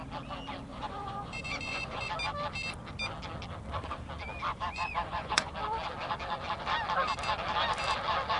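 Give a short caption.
A flock of geese honking.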